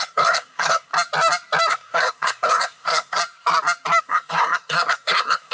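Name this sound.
goose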